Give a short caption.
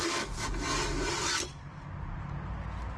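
Rooftop tent being forced open on the roof rack.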